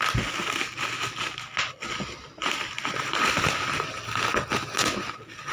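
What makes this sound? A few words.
bubble wrap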